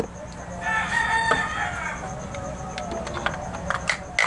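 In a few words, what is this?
rooster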